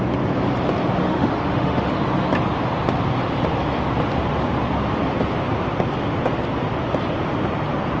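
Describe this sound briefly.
Steady rush of expressway traffic, with cars passing continuously underneath and a faint hum of engines.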